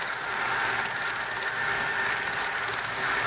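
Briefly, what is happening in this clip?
Fleischmann model train low-loader wagons rolling past on the track: a steady rattle and clatter of small metal wheels on the rails, with a steady whine underneath.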